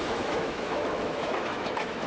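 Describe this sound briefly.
A GE 44-ton diesel locomotive runs past close by with its engine going.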